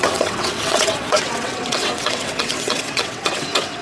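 Flat spatula scraping and clacking against a large metal bowl as a wet, mashed raw green-coconut mixture is stirred and tossed. The strokes come quick and irregular, several a second.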